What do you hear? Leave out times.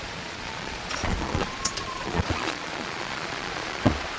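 Heavy rain falling on tent fabric, a steady hiss dotted with many sharp drop impacts.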